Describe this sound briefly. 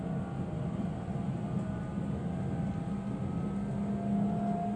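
Class 442 (Bombardier Talent 2) electric multiple unit heard from inside the passenger cabin while running at speed. A whine of several tones from the traction drive climbs slowly, over a steady rumble of the running gear on the track.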